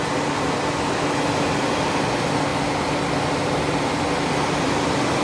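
Flagro diesel-fired forced-air heater running: a steady rush of its blower and burner with a constant hum.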